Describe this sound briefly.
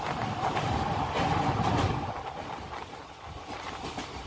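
Passenger train running at speed, heard from inside the coach at an open barred window: rumble and rushing air, with the wheels clattering over rail joints.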